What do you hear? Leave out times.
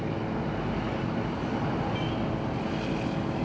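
Steady distant roar of rockets launching and climbing away, an even rumble with a faint hum running through it.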